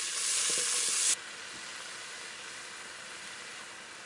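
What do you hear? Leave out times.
Food frying and sizzling in a metal pan over a wood fire, with a few light knocks of the spoon as it is stirred.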